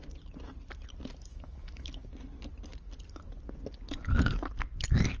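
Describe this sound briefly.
Close-miked eating of thick yogurt mixed with homemade granola: chewing with crunching, and a wooden spoon scraping inside a glass tumbler.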